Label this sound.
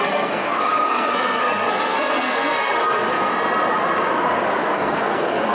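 crowd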